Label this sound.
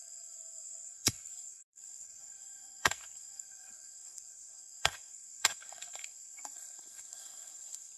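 insects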